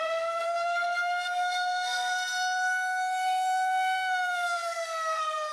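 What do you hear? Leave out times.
Outdoor civil-defence siren sounding a tornado warning.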